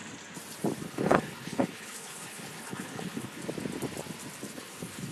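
Rain falling in a steady hiss, with a few louder heavy drops striking about a half to one and a half seconds in.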